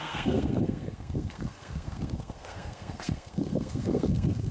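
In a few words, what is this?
hose water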